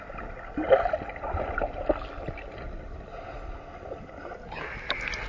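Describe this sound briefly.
Swimming-pool water heard with the microphone dipped underwater: muffled gurgling and bubbling, opening with a few sharp knocks and splashes.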